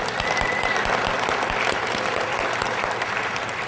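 Audience applauding, many hands clapping, dying down near the end.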